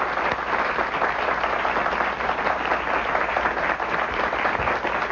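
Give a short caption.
Studio audience applauding, a steady dense clapping from many hands.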